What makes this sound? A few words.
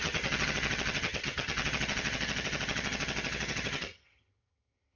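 air-hydraulic jack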